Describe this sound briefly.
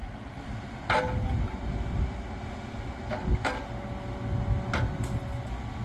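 Kubota U30-5 mini excavator running, its diesel engine a steady low drone while the boom, arm and bucket are worked. Short hydraulic whines come and go, and several sharp clunks are heard, about five in all.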